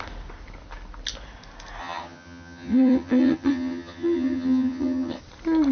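A woman humming a short run of held notes that step up and down, starting about halfway through; before that it is quiet apart from a faint click.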